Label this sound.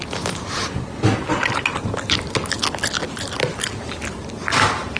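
dog chewing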